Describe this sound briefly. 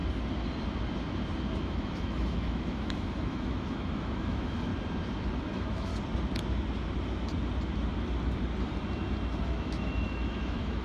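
Kinkisharyo P3010 light rail vehicle running along the track, heard from inside the cab: a steady rumble of wheels on rail and running gear, with a few brief sharp ticks.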